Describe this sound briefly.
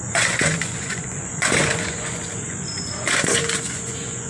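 Baked litti being picked by hand out of smouldering cow-dung-cake embers and ash in a metal pan.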